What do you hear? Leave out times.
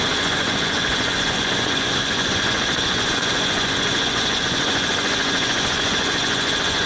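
Onboard sound of the rotorcraft carrying the camera: its motors and rotors run steadily in flight, a loud, constant whine with a few high held tones over a low hum.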